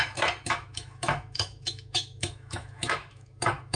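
A metal fork mashing boiled cauliflower in a bowl, its tines knocking against the bowl in a steady run of sharp clicks, about three a second.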